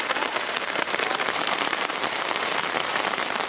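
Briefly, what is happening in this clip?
Heavy rain pouring down steadily, an even hiss of dense raindrops.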